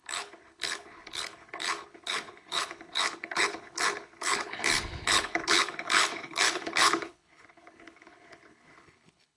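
Ratchet wrench clicking in a steady rhythm, about two clicks a second, as it runs a spark plug down into the engine's cylinder head. The clicking stops about seven seconds in, when the plug is seated.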